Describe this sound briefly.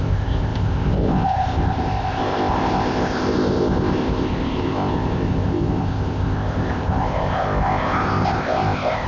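City street traffic: a continuous rumble of vehicle engines.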